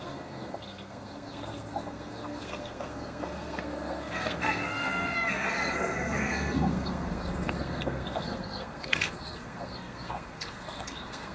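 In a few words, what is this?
chicken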